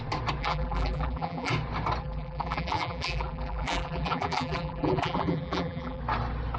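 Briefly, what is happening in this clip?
Plastic clicking and knocking as the hard plastic housing and intake strainer of a Petmate pet water fountain are handled and pressed back into place, in scattered single clicks and quick clusters over a steady low hum.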